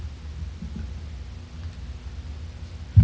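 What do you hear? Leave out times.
Low, steady rumble of room noise through the chamber's microphones.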